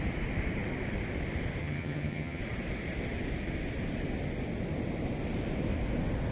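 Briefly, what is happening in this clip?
Atlantic surf breaking on a sandy beach, a steady wash of waves, with wind buffeting the microphone in a low rumble.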